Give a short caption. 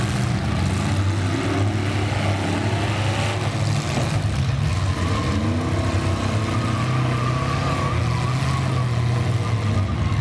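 Engines of several full-size derby trucks revving up and down again and again as they reverse and charge at each other.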